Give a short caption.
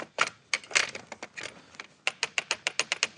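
Blue plastic saw sled of a Kreg AccuCut track-saw guide clacking against its aluminium rails as it is rocked back and forth by hand: a quick, irregular run of clicks. The rattle is the sign of loose play, about a 32nd of an inch, between the sled and the rails.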